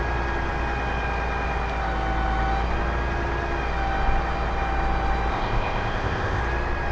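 Heavy diesel engine running steadily under a low rumble, with a high whine that shifts pitch in small steps now and then.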